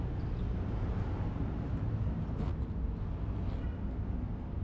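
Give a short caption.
Street traffic: car engines running and vehicles passing.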